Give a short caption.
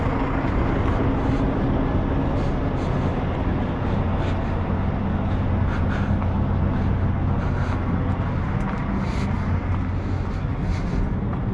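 Road train truck's diesel engine idling steadily.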